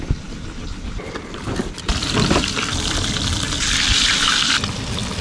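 Flour-dredged trout fillets sizzling in hot oil and butter in a skillet on a Coleman camp stove. The sizzle is quieter for the first two seconds, then steady, and louder for about a second just before the five-second mark as the hot fat is spooned over the fish.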